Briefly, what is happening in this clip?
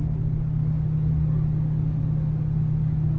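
A steady low mechanical hum, with faint voices now and then.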